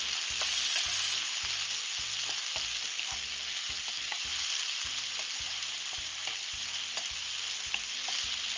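Chopped onion, spring onion and tomato sizzling in hot oil in a non-stick frying pan while being stirred with a wooden spoon, with a few light knocks of the spoon against the pan.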